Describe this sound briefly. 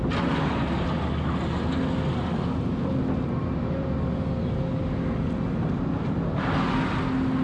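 Hidromek excavator's diesel engine running steadily under hydraulic load as the arm and bucket work, its note firming up at times.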